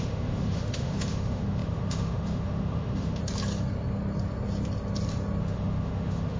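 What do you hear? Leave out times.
Kitchen scissors snipping dried red chillies into a bowl.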